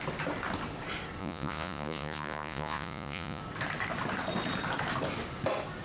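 A closed one-litre tin of emulsion paint shaken hard by hand, the paint sloshing inside and the tin and lid knocking irregularly, to mix purple tint into the white paint. Near the end the tin is set down with one sharp knock.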